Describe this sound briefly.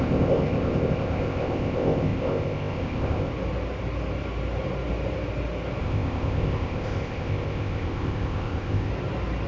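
Tokyu 8500 series Hitachi chopper-controlled electric train running through the subway tunnel, heard from inside the passenger car: a steady rumble of wheels and traction motors with a faint steady hum.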